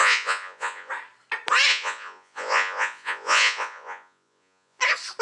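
An upset sulphur-crested cockatoo giving harsh, raspy squawks in quick runs, with a short pause near the end.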